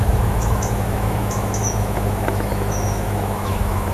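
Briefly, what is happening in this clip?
Short, high-pitched chirps, irregularly spaced, over a steady low hum.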